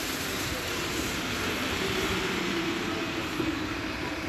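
Mercedes-Benz Conecto city bus running close by: a steady engine drone mixed with street traffic noise.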